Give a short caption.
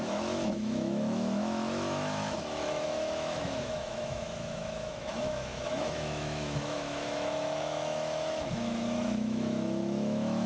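C8 Corvette Stingray's mid-mounted 6.2-litre V8, heard from a microphone on the engine, pulling hard under acceleration on track.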